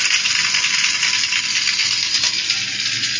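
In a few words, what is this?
toy train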